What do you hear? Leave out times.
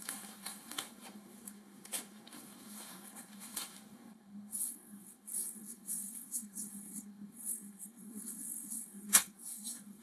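Clear slime being kneaded by hand with rose-gold foil.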